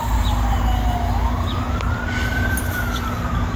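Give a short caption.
Emergency vehicle siren in a slow wail.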